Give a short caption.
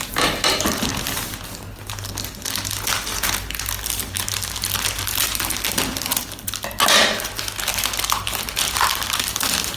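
Grey plastic courier mailer bag being torn open and crumpled by hand: continuous irregular crinkling with a few sharp, louder rips of the plastic.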